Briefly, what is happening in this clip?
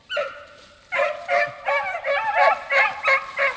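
Beagles baying as they run a cottontail's scent trail.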